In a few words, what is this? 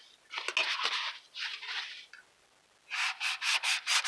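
knife cutting foam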